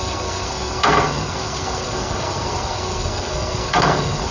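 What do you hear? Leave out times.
Steady hiss of water spraying under pressure from a Hüdig Iromat II TD hose-reel irrigation system, with a faint steady hum.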